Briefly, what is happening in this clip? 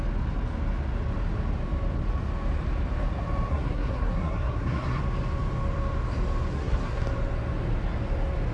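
Busy city-street traffic of buses and cars: a loud, steady low rumble with a thin, steady whine running through it.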